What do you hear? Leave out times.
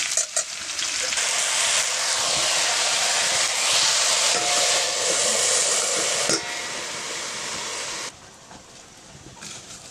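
Green soybeans and vegetables frying in hot oil in a metal wok as they are stirred.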